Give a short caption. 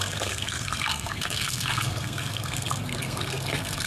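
Water trickling and splashing as raw plucked quail are rinsed and rubbed by hand in a metal basin of water, with many small splashes. Chickens cluck a few times in the background.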